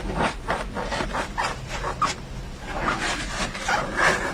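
A small tool rubbing and scratching at the felt covering a polystyrene foam pumpkin, as felt edges are pushed into the cut grooves: a quick, irregular run of short scratchy strokes.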